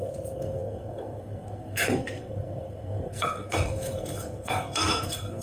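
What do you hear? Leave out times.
Steel spoon clinking and scraping against a nonstick frying pan as fox nuts (makhana) are stirred while frying in a little ghee.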